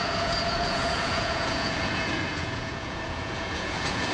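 Train running on rails, a steady rumble with a faint high whine over it that fades out about two seconds in.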